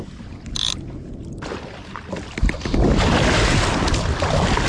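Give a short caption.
Light knocks and water sounds around a kayak.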